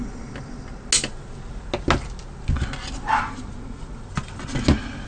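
Flush cutters snipping the leads of a freshly soldered capacitor with one sharp click about half a second in, then lighter clicks and rustles as the printed circuit board is handled and turned over.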